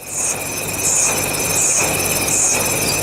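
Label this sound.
insects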